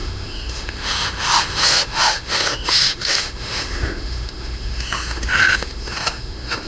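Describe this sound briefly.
Machete blade sawing into a ripe pineapple on the plant.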